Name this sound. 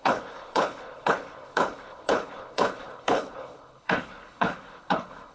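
knocking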